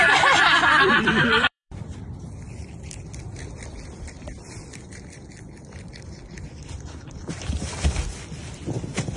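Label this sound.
laughter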